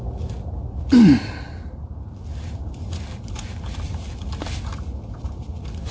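A man's short breathy exhale or grunt, falling in pitch, about a second in. Faint, irregular clicks come from a ratchet and socket on the oil pan drain plug.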